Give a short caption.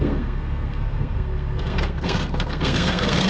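Steel transport chains rattling and clanking in repeated bursts as they are pulled and thrown over a load on a flatbed trailer.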